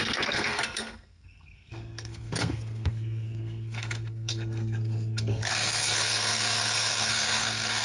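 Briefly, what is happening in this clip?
Mechanic's tool work during exhaust and engine teardown: scattered clanks and knocks of metal parts and hand tools.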